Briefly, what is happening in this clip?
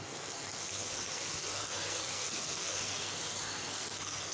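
A comb-shaped piece of stiff maida dough deep-frying in hot oil in a kadai. A couple of light clicks come as it is lowered in with a slotted spoon.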